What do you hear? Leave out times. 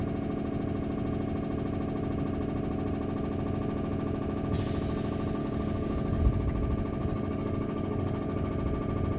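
Running sound of a 211 series electric train heard from on board: a steady hum of traction motors and gears over the rumble of wheels on rail, holding an even pitch.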